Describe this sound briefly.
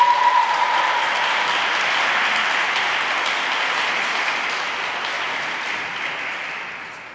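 Spectators applauding in an ice rink as a figure skating program ends.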